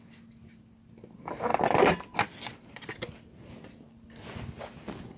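Handheld corner-rounder punch pressed down through a kraft-paper tag, giving one loud cut about one and a half seconds in. A few lighter clicks and paper handling follow as the tag is moved in the punch.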